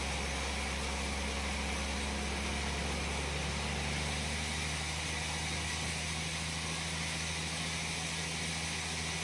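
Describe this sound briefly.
Large band sawmill running steadily with a deep, even machine hum.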